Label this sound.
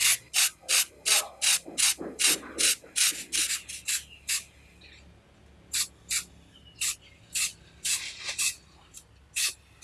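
spray paint can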